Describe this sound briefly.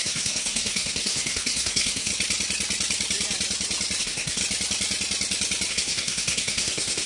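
Old Petter diesel engine running with a steady, even firing beat.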